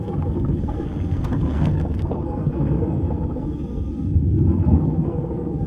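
Low, muffled underwater rumble of water noise picked up by a submerged camera, steady with a slight swell near the end.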